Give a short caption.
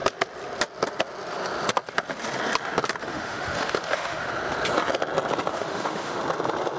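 Skateboard wheels rolling on rough concrete, with repeated sharp clacks of the board popping and landing.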